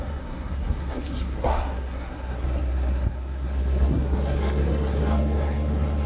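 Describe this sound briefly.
Alfa Romeo Spider Duetto's 1600 twin-cam four-cylinder engine on the move, heard from the open cockpit.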